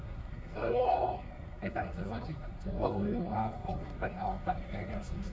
National Chiang Kai-shek Memorial Hall, Taipei - Civic Forum
anti–nuclear power, Civic Forum, Sony PCM D50 + Soundman OKM II
中正區 (Zhongzheng), 台北市 (Taipei City), 中華民國, 14 June